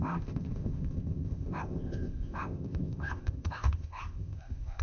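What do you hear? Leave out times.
Horse walking down a steep dirt slope, its hooves thudding and scuffing irregularly over a constant low rumble of wind and movement on the camera. A dog barks in short calls several times.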